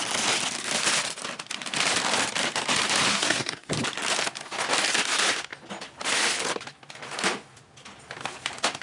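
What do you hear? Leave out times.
Plastic packaging bags crinkling and rustling as an amplifier is unwrapped and slid out of them.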